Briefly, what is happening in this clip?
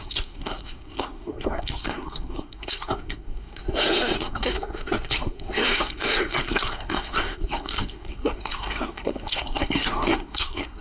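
Close-miked chewing and biting of a crisp coriander-and-zucchini pancake: a dense, irregular run of crunches and wet mouth clicks.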